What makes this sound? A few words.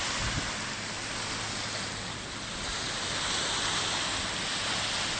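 waves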